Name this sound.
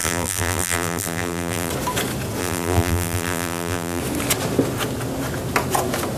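ratchet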